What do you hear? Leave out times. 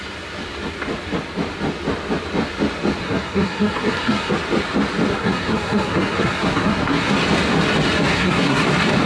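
LSWR T3 4-4-0 steam locomotive No. 563 working a train.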